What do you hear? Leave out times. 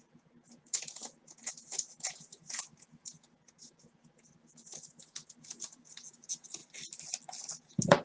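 1989 Score football cards being flicked and slid one by one off a stack in hand, in quick runs of crisp cardboard rustling and clicking, with the pack's wax wrapper crinkling; the cards come apart freely, none stuck together.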